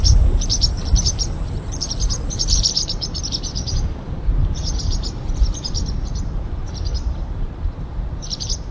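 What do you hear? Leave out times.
Canada geese honking.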